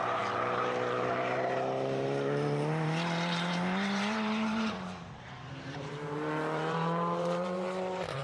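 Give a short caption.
Tuned Lancia Delta Integrale 16v's turbocharged four-cylinder engine revving up and falling back repeatedly as it is driven hard through gears and corners, with some short sharp noises between revs.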